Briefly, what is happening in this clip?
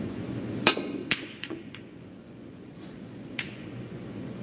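A snooker shot.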